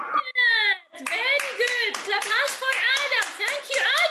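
Quick, even hand clapping, several claps a second, starting about a second in, over high-pitched voices in a chant-like rising-and-falling pattern: a clapping cheer.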